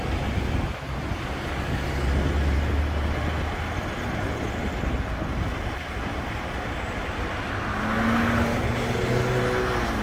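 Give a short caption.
Diesel highway coach pulling away and driving off, its engine a steady low rumble mixed with road traffic as cars pass close by in swells.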